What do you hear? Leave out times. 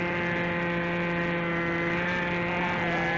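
Model airplane's motor and propeller heard from the onboard camera, a loud steady whine. Its pitch shifts a little several times, dips and wavers.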